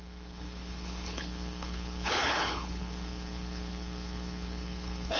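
Steady low electrical mains hum with many overtones, picked up by the recording or sound system, with two short rustling noises: one about two seconds in, and one near the end.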